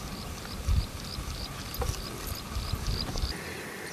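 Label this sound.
cricket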